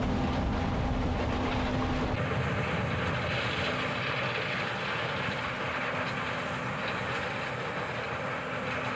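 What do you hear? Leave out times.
John Deere S680 combine running steadily while harvesting corn, a continuous engine and machinery drone.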